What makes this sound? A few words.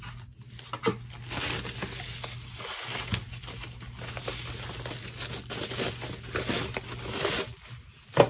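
paper wrapping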